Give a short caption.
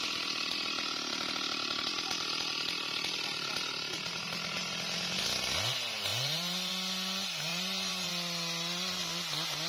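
Stihl MS 382 two-stroke chainsaw cutting through a wadang trunk at full throttle.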